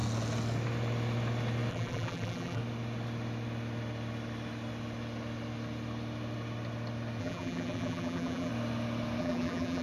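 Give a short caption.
The Mercedes 352 six-cylinder diesel engine of a New Holland 1545 crawler combine harvester running steadily as the machine crawls through mud.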